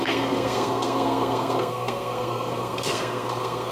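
HTVRONT Auto Heat Press's motor raising the heat platen at the end of a press cycle: a steady electric hum with small clicks that stops suddenly about two seconds in. A short scrape follows near the end as the lower plate is slid out.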